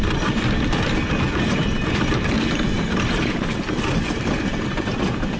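Two horses pulling a sleigh along a snow-packed track: a dense, steady run of hoofbeats mixed with the rattle and creak of harness and sleigh.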